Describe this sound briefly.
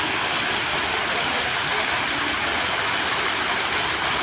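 Ground-level fountain jets spraying and splashing down onto the wet paving in a steady watery hiss.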